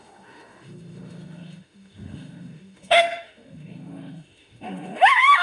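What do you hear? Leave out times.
Dog growling in short low rumbles while fighting over a bone.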